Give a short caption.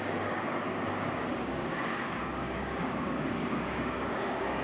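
AV-8B Harrier II's Rolls-Royce Pegasus turbofan at high thrust in slow jet-borne flight and a vertical climb: a loud, steady jet noise with a low rumble.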